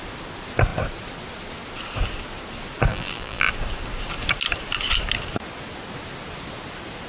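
Handling noise: a few scattered knocks, then a quick run of sharp mechanical clicks about four and a half seconds in.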